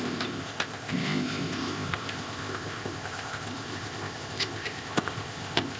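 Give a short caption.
Suzuki SJ (Samurai) off-roader's engine revving up and dropping back again and again as it crawls over rock, with a few short sharp knocks along the way.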